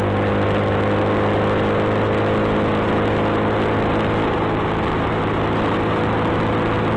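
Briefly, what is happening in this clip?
Triumph Spitfire's four-cylinder engine running at a steady cruise, its note holding nearly constant pitch, over steady road noise.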